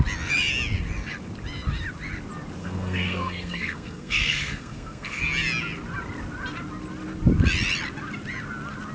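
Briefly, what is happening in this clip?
A flock of wild waterfowl calling over and over, many short overlapping calls in quick succession.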